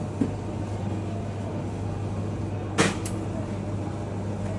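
Steady low background hum with a sharp knock about three seconds in, a lighter knock just after it, and a faint tick near the start.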